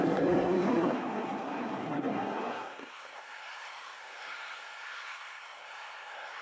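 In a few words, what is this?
train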